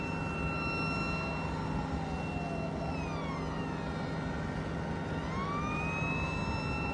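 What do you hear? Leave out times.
Several emergency-vehicle sirens wailing at once, each rising, holding and falling in long overlapping cycles, over a steady low drone.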